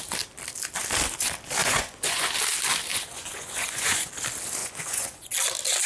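Plastic wrapping crinkling and rustling as a monitor stand's upright piece is unwrapped, in irregular swishes that are loudest near the end, with a couple of soft knocks about a second in.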